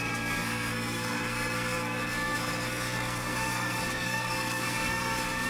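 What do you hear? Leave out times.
Fiat 1180 DTH tractor's six-cylinder diesel engine running steadily under load, heard from inside the cab while pushing snow with a front-loader V-plow.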